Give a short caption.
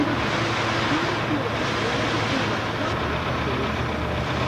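Road traffic: cars passing on a multi-lane street, a steady rush of engine and tyre noise.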